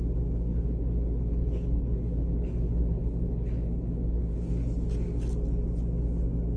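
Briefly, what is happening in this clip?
Steady low room hum with a faint drone of several even tones.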